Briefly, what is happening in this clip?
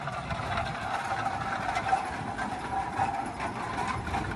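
Team of Percheron horses pulling a two-row horse-drawn corn planter over gravel: continuous metallic rattling and clanking from the planter and harness, with hoof falls and crunching gravel.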